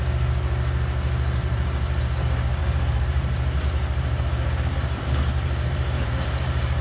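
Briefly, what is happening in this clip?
Bulldozer diesel engine running steadily under load while grading dirt.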